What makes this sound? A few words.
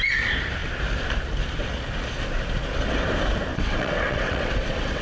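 dog sled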